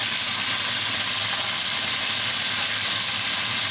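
Chunks of beef searing in hot oil in an enamelled cast-iron pot, a loud steady sizzle, as a wooden spoon turns the pieces to brown them on all sides.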